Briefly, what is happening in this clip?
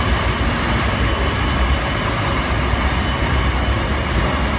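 Steady airport apron noise.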